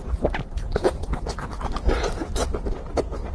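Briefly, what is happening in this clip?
Close-miked eating: wet chewing and lip-smacking on roast pork, with irregular clicks and a few louder bursts as the meat is torn apart in plastic-gloved hands.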